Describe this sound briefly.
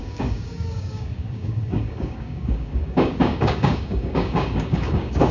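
Electric commuter train wheels running over a set of points, heard from inside the leading car.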